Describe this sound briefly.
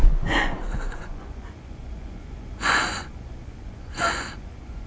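A woman's unsteady breathing, close by.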